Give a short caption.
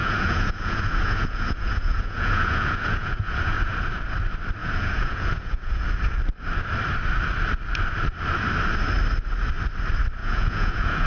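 Wind buffeting the skier's own camera microphone while the skis hiss and scrape over groomed snow.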